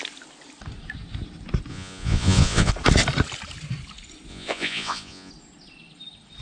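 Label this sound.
water splashing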